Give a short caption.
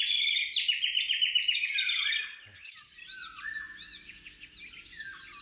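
Birdsong.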